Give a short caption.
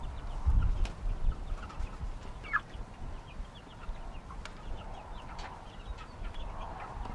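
Three-week-old meat chickens cheeping with many short, high chirps over a heavy, gusting rumble of wind on the microphone.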